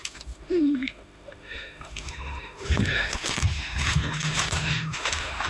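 Dry twigs and brush crackling, with a run of sharp snaps and clicks from about two and a half seconds in.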